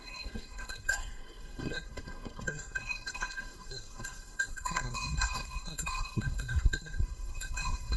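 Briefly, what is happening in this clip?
Bells on grazing goats clinking irregularly, several small bells at different pitches ringing in short, scattered strikes.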